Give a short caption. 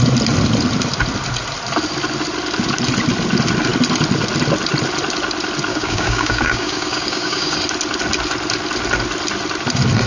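Scuba regulator breathing underwater: a hissing inhalation through the regulator.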